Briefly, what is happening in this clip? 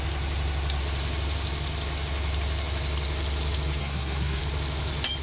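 The fishing boat's inboard diesel engine running steadily, a constant low hum.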